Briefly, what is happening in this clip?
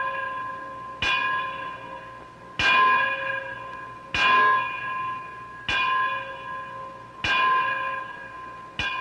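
Church bell hand-rung in a small belfry.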